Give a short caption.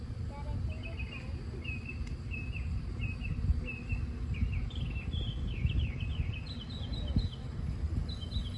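Wind rumbling on the microphone.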